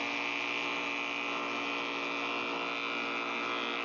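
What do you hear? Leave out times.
Engine-driven garden branch shredder running under load as branches are fed in.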